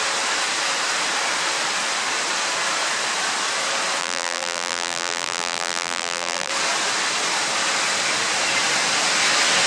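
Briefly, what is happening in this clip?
Heavy rain downpour pouring onto a city street, a steady dense hiss that swells gently now and then.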